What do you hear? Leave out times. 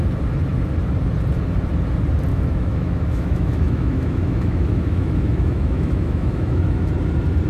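Steady road and engine noise inside a car's cabin at motorway speed, a constant low rumble.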